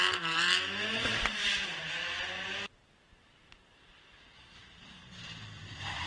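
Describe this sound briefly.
Two modern rally cars, one after the other, taking a hairpin: each engine note rises and falls repeatedly as the car brakes, changes down and accelerates out. The first car's sound builds.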